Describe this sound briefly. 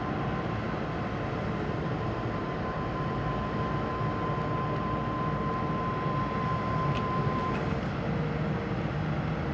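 Steady aircraft noise from a Boeing 787-8 airliner during pushback by a tow tug.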